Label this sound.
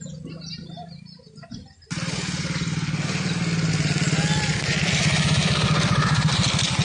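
motorcycle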